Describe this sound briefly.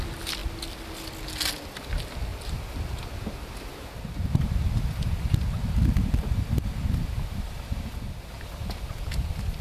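Wind buffeting the microphone in uneven gusts.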